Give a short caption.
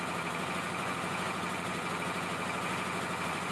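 Single-cylinder horizontal diesel engine of a generator set running steadily at idle while it warms up.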